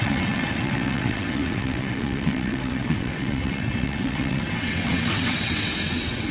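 Deutsche Bahn Intercity passenger coaches rolling past close by, a steady rumble of wheels on the rails. A high hiss joins about four and a half seconds in, and a steady low tone comes in near the end.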